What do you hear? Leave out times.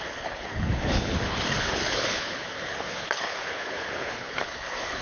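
Ice skate blades scraping and carving on the rink, close and loud from a helmet-mounted camera, with sharp clacks of hockey sticks hitting the puck and ice scattered throughout.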